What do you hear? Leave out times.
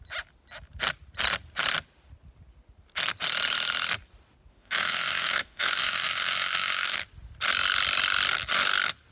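Ridgid brushed cordless impact driver hammering as it drives a 6-inch TimberLOK timber screw into a hardwood tree trunk. It runs in bursts.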